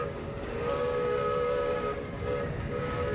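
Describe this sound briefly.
Wedway PeopleMover car rolling along its elevated track: a steady low rumble.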